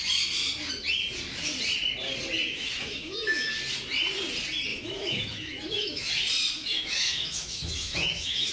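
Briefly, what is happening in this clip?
Many caged canaries and other small finches chirping and twittering continuously.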